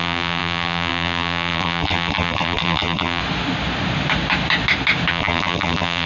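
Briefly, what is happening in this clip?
Wood-carving chisel struck repeatedly to cut into a block of wood: sharp knocks in three runs.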